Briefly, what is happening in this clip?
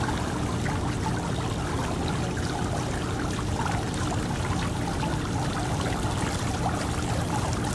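Water fountain splashing: water falls from the column and spills over the rim of a stone bowl into the pool below, a steady, unbroken splashing with many small drops hitting the water.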